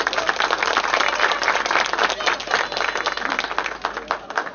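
Theatre audience applauding, a dense patter of many hands clapping that thins out and dies away near the end.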